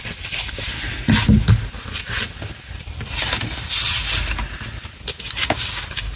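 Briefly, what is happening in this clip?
Paper craft pads and a sticker sheet in a plastic sleeve being handled on a desk: quiet rustling and sliding.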